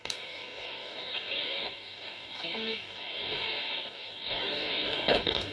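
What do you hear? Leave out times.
Grundig Satellit 6000 multiband radio's speaker giving faint hiss.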